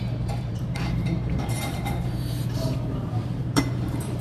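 Metal tongs and a ladle clinking and scraping against a soup pot and a small stainless-steel bowl, with one sharper clink about three seconds in, over a steady low hum.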